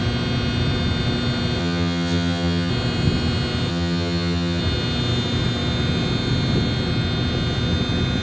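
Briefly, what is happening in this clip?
Steady electrical hum made of many tones over a low rumble, with short high chirps of a small bird a few times, in quick series of three or four.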